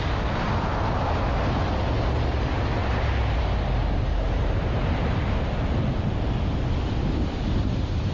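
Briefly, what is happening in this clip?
Wind rushing over a car-mounted exterior microphone, mixed with steady tyre and road noise from a car driving on wet city streets. The rush swells and eases a few times.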